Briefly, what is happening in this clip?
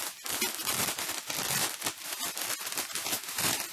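Foil trading card pack wrapper being torn open by hand: faint crinkling throughout.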